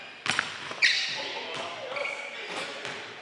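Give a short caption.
Basketball bouncing on a hardwood gym floor during play: irregular thuds as the ball is dribbled and shot.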